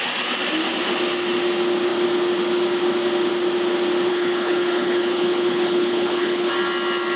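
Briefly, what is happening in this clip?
Table saw running steadily with a steady hum while its blade, set for a very shallow cut, scores a narrow U-shaped groove into the top of a wooden chair seat blank pushed across and pivoted on a sliding jig.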